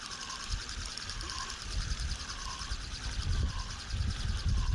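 Kaida spinning reel being cranked steadily, its gears whirring in a cycle that repeats about once a second, as a bottom rig is wound in with some load on the line. Gusty wind buffets the microphone.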